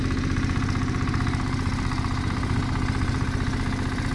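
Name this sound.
boat engine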